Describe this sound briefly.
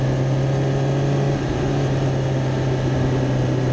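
Kawasaki Ninja ZX-10R inline-four engine pulling at speed on track, heard from on the bike.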